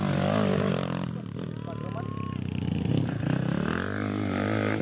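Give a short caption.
Trail motorcycles revving as they climb a steep dirt hill, the engine pitch rising and falling again and again as the riders work the throttle.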